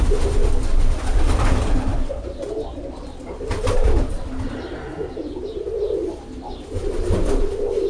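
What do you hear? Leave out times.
Roller pigeons cooing over and over in their loft, the calls overlapping in phrases.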